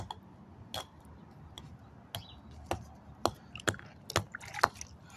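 A hammer tapping on a block of ice, about nine sharp, separate knocks at an uneven pace.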